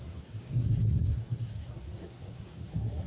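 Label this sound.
thunder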